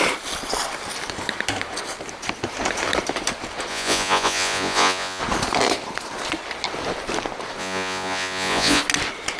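Scattered metal clicks and scrapes of pliers bending wire clips onto a steel T-post to fasten wire fencing, with a few sharper snaps, two of them close together near the end.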